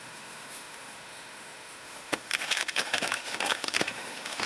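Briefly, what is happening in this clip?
A faint steady hiss.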